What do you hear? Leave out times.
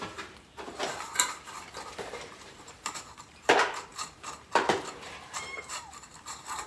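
Scattered clinks, scrapes and knocks of metal cat-food cans and food dishes, with a few sharp knocks standing out, as a crowd of cats feeds.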